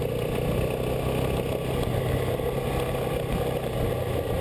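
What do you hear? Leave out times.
Old motorcycle's engine running while riding, heard close up from the bike itself. The engine note shifts up and down a little as the speed changes.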